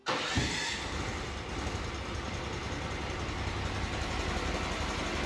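Portable bandsaw sawmill's gasoline engine comes in suddenly about a third of a second in and then runs steadily.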